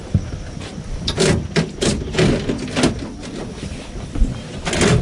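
Irregular knocks and thumps against an aluminum fishing boat as the anglers move about and handle gear during a fish fight. The loudest come about one and a half seconds in and near the end.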